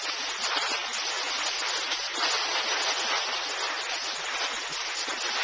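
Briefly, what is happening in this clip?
Skis sliding over soft, slushy spring snow, a steady grainy hiss.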